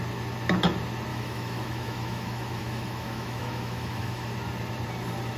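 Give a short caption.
Steady low mechanical hum in a kitchen while sugar heats in a frying pan on a gas burner.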